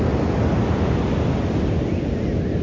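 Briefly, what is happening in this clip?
Ocean surf.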